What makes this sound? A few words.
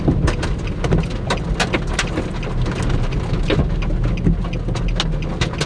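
rain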